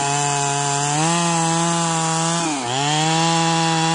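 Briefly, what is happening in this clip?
Two-stroke Stihl chainsaw at full throttle sawing through a log.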